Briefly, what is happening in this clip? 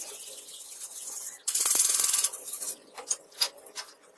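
Steel hammer rapidly striking a rusty cleaver blade clamped in a bench vise, metal on metal, knocking at the scaly rust.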